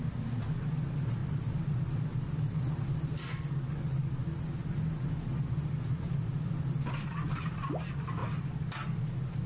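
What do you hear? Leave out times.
Steady low roar of a gas wok burner under simmering sauce.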